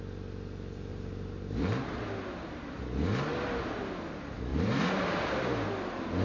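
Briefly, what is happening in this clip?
BMW E36 M3's straight-six engine running through its stock factory exhaust, which the owner finds very quiet.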